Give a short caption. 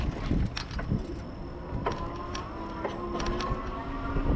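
Electric bike motor whining under way.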